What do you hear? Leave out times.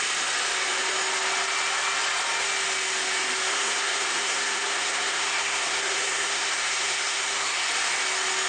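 Vacuum cleaner running steadily, its hose nozzle held against a cockatoo's feathers. A faint hum in the rush of air wavers and shifts slightly during the first two-thirds.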